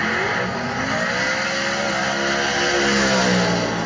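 Drag race car launching and accelerating hard down the strip. The engine note climbs for a couple of seconds and then drops away.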